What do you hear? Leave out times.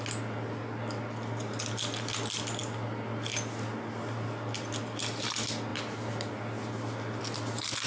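Metal tubes and tools clinking and knocking on a wooden workbench as they are picked up, slid apart and set down: a scattered series of sharp clicks.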